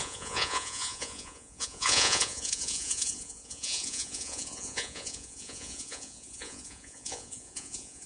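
Slotted plastic spatula knocking and scraping against a nonstick frying pan as a pancake is pressed down, with scattered light clicks and one sharp clack about one and a half seconds in.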